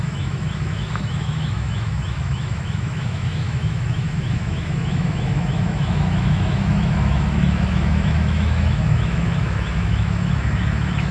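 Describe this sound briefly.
Outdoor ambience.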